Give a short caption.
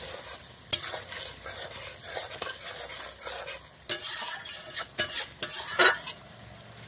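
A spatula scraping and stirring in a metal kadai of simmering, sizzling curry, in irregular strokes.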